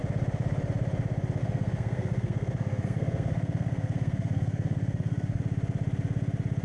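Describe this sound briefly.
Motorcycle engine running steadily while riding, a constant low drone with no clear revving.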